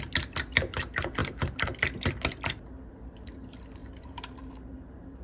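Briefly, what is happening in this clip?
Eggs cracked into a glass bowl, a few sharp separate taps.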